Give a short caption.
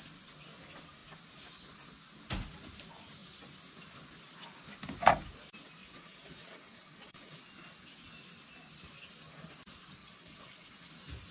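A steady high-pitched insect chorus, like crickets, hums through the whole stretch. Scattered short knocks and clatters come over it.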